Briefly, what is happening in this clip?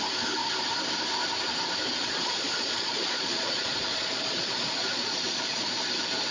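Machinery running steadily.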